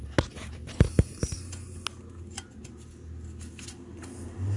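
Sharp clicks and light taps of a gloved hand handling metal engine parts and hoses in a car's engine bay, several in the first second and a half, over a low steady hum that grows louder near the end.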